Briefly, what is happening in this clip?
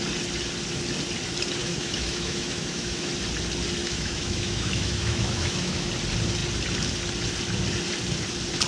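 Water pouring steadily from the pool wall's spouts and splashing into the pool, with a steady hum underneath.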